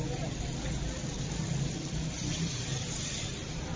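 Charcoal-fired wok stove burning with a steady low rumble and hiss under the woks.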